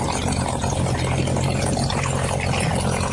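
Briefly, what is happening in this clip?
Boat's outboard motor running steadily, with water noise over it.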